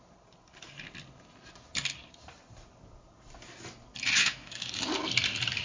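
A small die-cast toy car handled on a wooden surface: a faint click about one and a half seconds in, then a couple of seconds of scraping and rattling as it is rolled and set down among the other cars.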